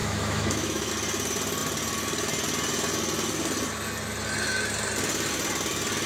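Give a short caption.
Two PDTHR-300 truck-mounted water well drilling rigs running together under test: a loud, steady din of engines and air compressor while drilling, with compressed air blasting dust and cuttings out of the holes.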